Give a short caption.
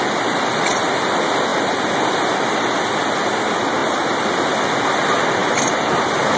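Clackamas River running high near flood stage: the fast, swollen water rushing steadily.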